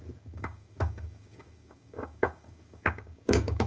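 Small metal clicks and taps from a fork-ended spring bar tool working against a watch's lug and the end link of its stainless steel bracelet, prying the spring bar free. Faint scattered clicks build to a quick cluster of sharper clicks near the end as the spring bar releases.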